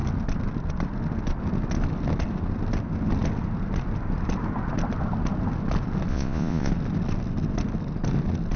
Georgia Avenue North West Suite, Washington, DC, Washington, DC, USA - USA Luggage Bag Drag 4
Recorded as part of the 'Put The Needle On The Record' project by Laurence Colbert in 2019.